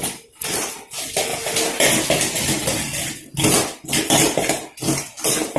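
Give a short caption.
A spoon stirring and scraping wet potato pancake batter in a glass bowl, with repeated irregular clinks against the glass.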